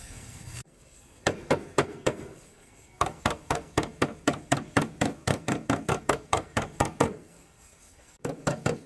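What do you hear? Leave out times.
Car body repair work.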